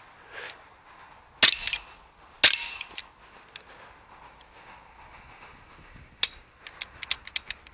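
Two shots from a moderated semi-automatic PCP air rifle, the Altaros SA Assassin, fired about a second apart, each a sharp crack with a short ring after it. Some seconds later a click and then a quick run of small clicks as the rifle is handled.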